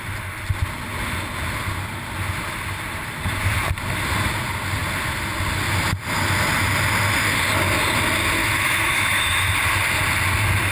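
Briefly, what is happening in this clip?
Rushing water and wind buffeting on a camera towed fast across the sea through spray and wake.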